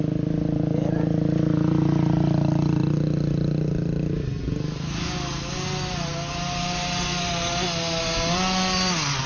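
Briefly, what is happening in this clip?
Mini dirt bike engine revving up and down over and over as the rider works the throttle, growing louder as the bike comes closer.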